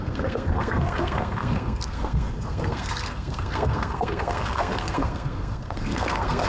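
Kayak being paddled through shallow swamp water: irregular paddle splashes and drips with scattered small knocks.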